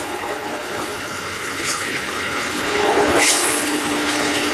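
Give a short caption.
Horn of a passing GE P42DC passenger locomotive sounding its multi-note chord in blasts.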